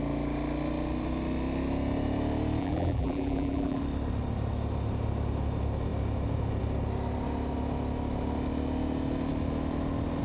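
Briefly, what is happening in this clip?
KTM 1290 Super Adventure motorcycle engine heard from the saddle while riding. The engine pulls and rises in pitch.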